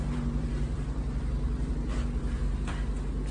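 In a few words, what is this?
machine hum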